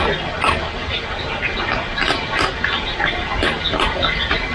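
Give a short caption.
Raccoon eating dry cat food from a dish: irregular crunches and sharp clicks of kibble and the dish, a handful of them louder than the rest.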